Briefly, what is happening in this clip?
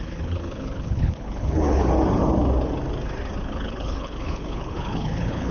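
Street traffic noise: a steady low rumble of vehicle engines and tyres.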